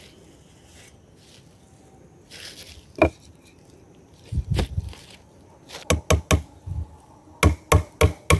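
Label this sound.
chopping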